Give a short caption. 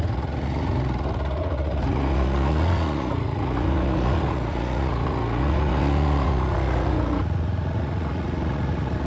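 Motorcycle engine running as the bike rides up a rough dirt road.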